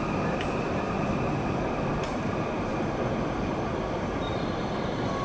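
Hokuriku Shinkansen E7/W7-series train running past along the platform: a steady rumble and rush of wheels and running gear, with a few faint clicks.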